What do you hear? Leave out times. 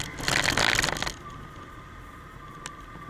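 Motorcycle riding along a winding road: a steady rush of engine and road noise with a whining note that dips and rises several times as the speed changes.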